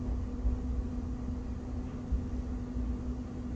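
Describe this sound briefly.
Tram cabin interior while running: a steady low rumble of wheels on rail, with an electric traction-motor whine that holds one pitch.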